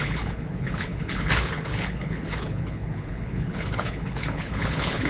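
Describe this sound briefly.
Paper and cardboard rustling in short, scattered bursts as a sneaker box is opened and its tissue wrapping pulled back.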